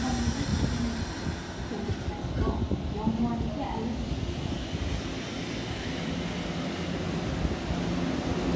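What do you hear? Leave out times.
A Nankai 6000-series electric train pulling out of a station and accelerating past close by.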